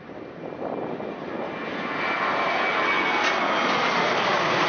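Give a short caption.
Boeing 737-800's twin CFM56-7B turbofan engines at takeoff thrust as the airliner lifts off and climbs overhead.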